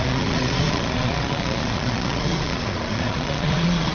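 Chainsaw running at high revs as it cuts into the trunk of a ponderosa pine, its pitch wavering and dipping briefly as the chain takes load.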